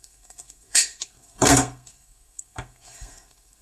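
Diagonal side cutters snipping through the DC cable of a MacBook MagSafe power adapter, one sharp snap about a second in. A brief voice sound follows, then light clicks and rustling as the cut parts are handled.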